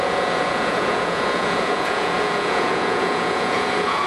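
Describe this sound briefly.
Large plate rolling machine running as its rolls bend a heavy metal plate: a steady mechanical drone with a constant faint whine.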